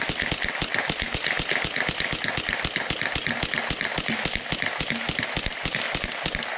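A fast string of gunshots, about seven a second and several dozen in all, stopping near the end.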